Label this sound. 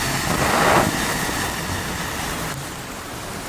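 flare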